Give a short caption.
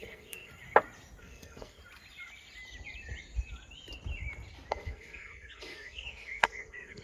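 Water poured from a plastic jug into a drinking glass and tipped into a metal bowl of milk.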